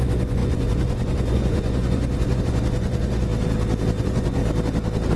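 Helicopter rotor and turbine heard from inside the cabin with the side door open: a steady loud drone with a rapid, even beating of the rotor blades.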